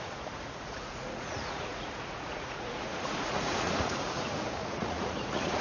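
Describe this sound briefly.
Gentle sea waves lapping onto a sandy beach and washing back, rolling small stones as the water recedes.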